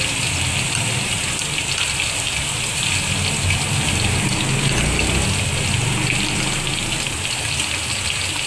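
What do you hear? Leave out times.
Blended onion paste frying in hot mustard oil: a steady sizzle with scattered small pops and crackles.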